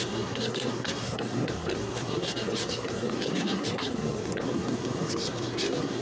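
Newborn French bulldog puppy sucking and mouthing on a hand: a steady run of small irregular clicks and smacks.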